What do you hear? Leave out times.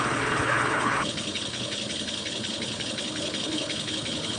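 Series-wound DC forklift motor spinning with no load, run off an almost dead 12-volt battery through jumper cables: a steady electric hum and whine.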